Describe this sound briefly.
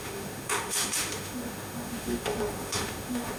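A few sharp clicks and taps of steel drawer parts being handled and fitted together by hand.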